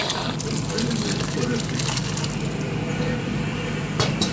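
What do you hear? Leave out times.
Fish broth boiling in a pot, bubbling and crackling.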